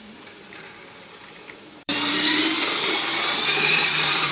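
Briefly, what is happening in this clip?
Lima OO-gauge model HST power car running round the track, its small electric motor and wheels giving a loud whirring whine whose pitch wavers.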